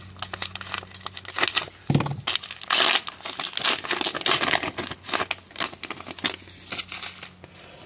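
Foil Topps Bowman University football card pack wrapper being torn open and crinkled by hand: a string of sharp rips and crackles, loudest between about three and four and a half seconds in, fading to light rustling near the end.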